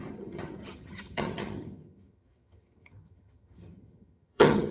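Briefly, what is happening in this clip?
Clamps being set on a new sheet-metal cowl side panel.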